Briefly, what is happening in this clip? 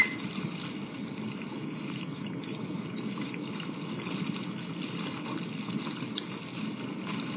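Rushing river rapids: a steady churning water noise.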